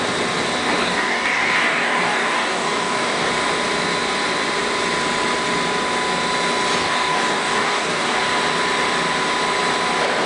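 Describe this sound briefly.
Large plate rolling machine running steadily as its rolls bend a thick steel plate: a constant industrial hum with a steady whine.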